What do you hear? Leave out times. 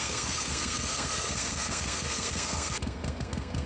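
Miniature model engine running steadily with a fast, even pulse, driving a belt. Its tone shifts abruptly a few times.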